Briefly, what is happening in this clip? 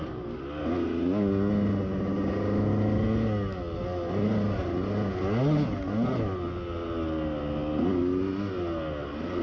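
KTM two-stroke off-road dirt bike engine, heard from the rider's helmet, revving up and dropping back again and again as the throttle is worked through the trail.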